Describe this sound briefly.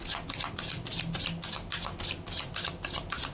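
A tarot deck being shuffled by hand.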